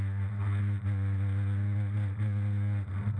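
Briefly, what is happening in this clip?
Jet ski engine running steadily.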